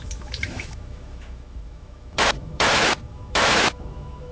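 Three short bursts of loud static hiss, each about a third of a second or less, starting a little over two seconds in, over a low steady hum.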